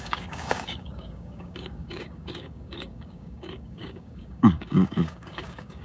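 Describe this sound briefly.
Crunchy nacho tortilla chips being bitten and chewed.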